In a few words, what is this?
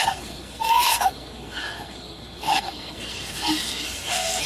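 human gasp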